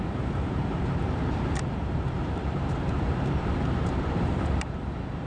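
Steady low outdoor rumble, with a sharp click about one and a half seconds in and another near the end.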